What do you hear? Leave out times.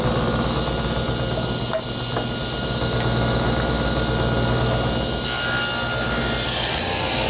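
Table saw running steadily, its blade ripping a rough-sawn Western red cedar fence picket lengthwise.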